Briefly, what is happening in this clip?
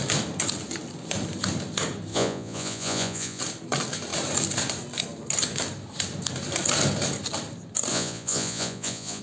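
Hands mixing a crumbly brick mixture in a steel bowl, giving a quick, irregular run of taps, clicks and scrapes against the metal.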